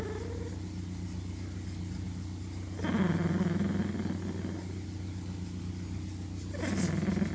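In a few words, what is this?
cat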